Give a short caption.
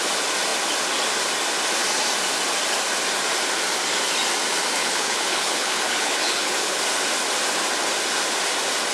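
Steady, even rushing of flowing water, unchanging in level throughout.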